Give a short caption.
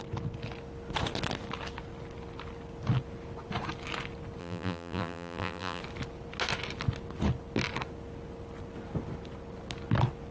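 Hands working fluffy slime and a plastic packet of alphabet beads.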